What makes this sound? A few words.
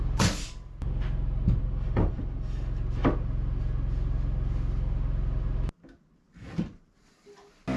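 nail gun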